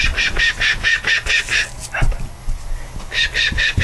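Giant schnauzer puppy squealing and whimpering in quick runs of short, high yips, about seven a second, one run in the first two seconds and another near the end, with a dull thump about two seconds in.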